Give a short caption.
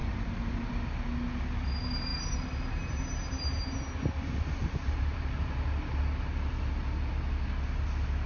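Electric passenger train running away along the line, a steady low rumble.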